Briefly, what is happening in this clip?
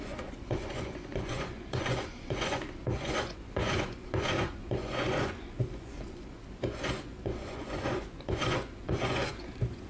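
Metal scraper drawn over a snowboard's base in many short, irregular strokes, shaving off excess hardened P-tex from a filled gouge a thin layer at a time.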